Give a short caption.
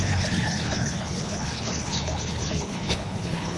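A few light knocks and rustles from an oil filter and cardboard being handled on a table, over a steady low hum.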